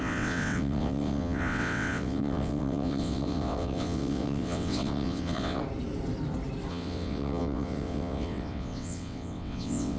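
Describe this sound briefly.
A crowd of stray cats meowing at a bucket of dry food.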